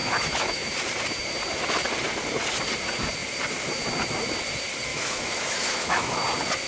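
Bruhl motorcycle dryer blower running steadily, pushing air out through its hose to dry a wet motorcycle: a rushing hiss of air with a steady high-pitched motor whine. It cuts off suddenly near the end.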